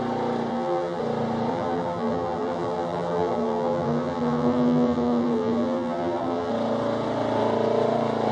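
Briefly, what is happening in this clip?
Mega truck's engine held at high revs as it churns through a deep mud pit: a loud, continuous drone whose pitch wavers slowly.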